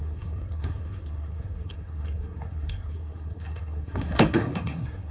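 Water being sprinkled onto the ground outdoors to cool it. Faint drips come first, then two louder splashes in the last couple of seconds.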